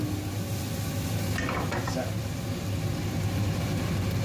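Sliced spring onion, chilli, ginger and garlic sizzling in a frying pan, with two quick clinks of the pan or spoon about one and a half seconds in.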